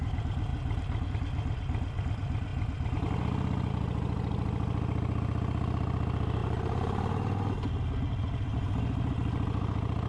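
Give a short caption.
Motorcycle engine running in slow traffic.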